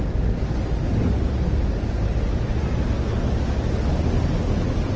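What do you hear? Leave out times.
Traffic moving through a flooded road.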